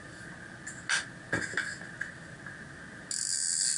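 A couple of sharp clicks from a hot glue gun and the crystal chamber being handled, about a second in, then a loud, steady hiss near the end.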